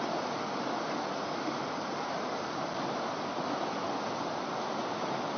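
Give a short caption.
River rapids rushing over boulders.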